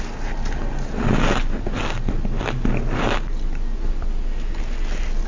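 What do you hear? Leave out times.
Repeated bites into mouthfuls of fine, snow-like ice, crunching and crackling. Between bites a plastic spoon scrapes through the ice in the tub.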